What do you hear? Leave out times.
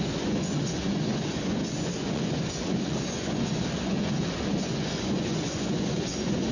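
Freight train of covered hopper cars rolling past: a steady rumble of wheels on rail with a repeated clickety-clack as the wheels cross the rail joints.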